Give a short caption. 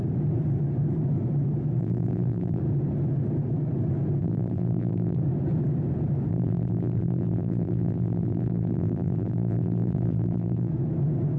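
Steady, deep drone of a Boeing 787-8 in flight, engine and airflow noise as heard inside the passenger cabin at a window seat.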